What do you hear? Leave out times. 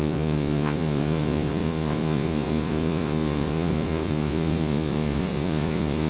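Steady cabin noise of an Airbus A320 in flight on its descent, a constant rush of engines and airflow heard from inside the passenger cabin.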